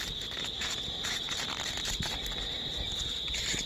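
A steady high-pitched insect drone, with faint crinkles and rustles of a paper seasoning sachet being handled over a bucket of seasoned fish.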